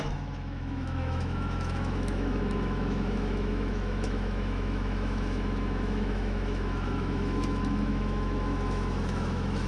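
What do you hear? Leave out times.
Tractor engine running steadily while the tractor works with its pallet forks.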